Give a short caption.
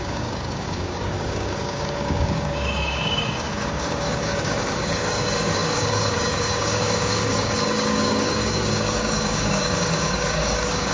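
Cylinder boring machine boring out an engine block's cylinder: a steady machine run with the scrape of the cutter in the bore.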